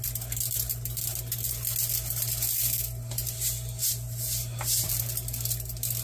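Sesame seeds sprinkled by hand over egg-washed bread dough, with a few faint light ticks as seeds land on the dough and the metal baking sheet, over a steady low hum.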